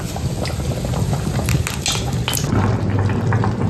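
Water boiling in a steel pot on the stovetop, with a few light clicks about two seconds in.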